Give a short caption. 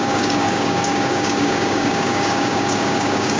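Steady hiss with a thin, constant high hum, and faint scattered soft clicks as a spoon spreads minced-meat filling over thin stretched dough.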